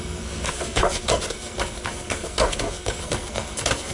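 Hands patting, pressing and flipping bread dough on a wooden cutting board: irregular soft slaps and taps.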